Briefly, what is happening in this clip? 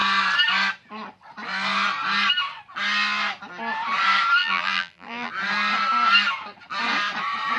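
A flock of domestic geese honking almost without pause, many loud calls overlapping, with a few brief lulls.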